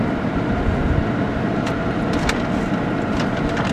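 Steady cabin noise of a car's air-conditioning blower with the engine idling, heard inside the car, with a few light clicks.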